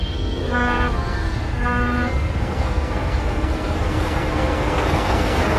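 A boat horn gives two short toots about a second apart, over a steady low rumble; a hissing wash of noise builds up in the second half.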